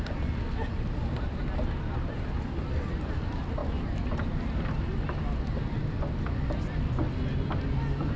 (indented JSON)
{
  "title": "Port Vell, Barcelona - walk (binaural)",
  "latitude": "41.38",
  "longitude": "2.18",
  "altitude": "9",
  "timezone": "Europe/Berlin"
}